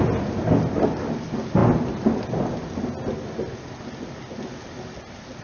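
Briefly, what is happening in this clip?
Thunder rolling over steady rain.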